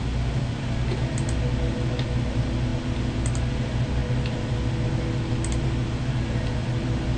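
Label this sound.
computer mouse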